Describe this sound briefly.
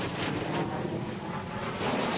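Aircraft engine noise from airplanes flying display passes, with a sweeping, hollow tone that comes and goes as they pass.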